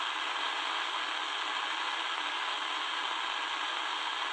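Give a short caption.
Shortwave static hissing steadily from a Tecsun DR-920C portable radio's speaker as its analog dial is tuned slowly down between stations.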